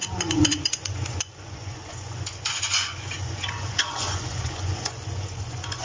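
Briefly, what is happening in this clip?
A metal spoon is clicking and scraping in a wok as a cook stirs the sauce.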